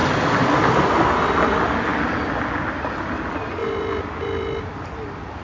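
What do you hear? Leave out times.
Telephone ringback tone heard through a phone's speaker.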